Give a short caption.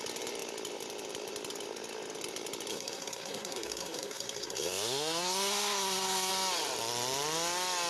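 Two two-stroke Farmertec Holzfforma chainsaws, a G660 and a G444, running together and cutting into a hardwood log.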